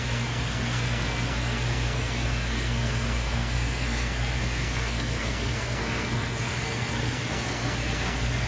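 A machine's steady low hum with an even hiss over it, like a fan or compressor running.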